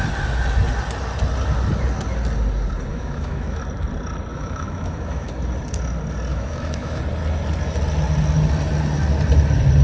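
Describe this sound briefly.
A model County Donegal diesel railcar pair, 45 mm gauge, running over garden railway track.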